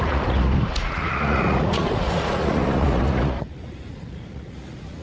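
Wind buffeting the action camera's microphone over river water sloshing, with two light clicks about a second apart. The noise cuts off suddenly about three and a half seconds in, leaving a much quieter background.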